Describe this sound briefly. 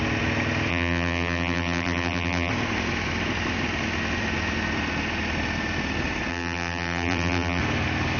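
Harley-Davidson Sportster Roadster's V-twin engine running under way with wind rush on the microphone.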